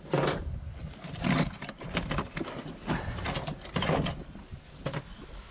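A string of irregular knocks, clicks and clatter, several in quick succession at times, from things being handled and set down.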